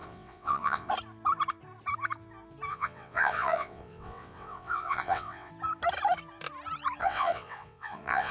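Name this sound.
turkey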